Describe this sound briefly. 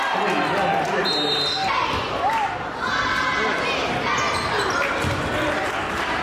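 A basketball being dribbled on a hardwood gym floor during live play, with players and spectators shouting and talking in the echoing gym.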